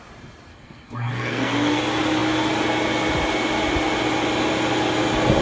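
Propane torch burning into a small homemade forge: a steady rushing hiss with a low hum that starts about half a second in and holds even.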